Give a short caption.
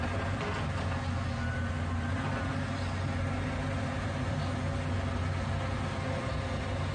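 Caterpillar hydraulic excavator's diesel engine running steadily while the boom and bucket dig.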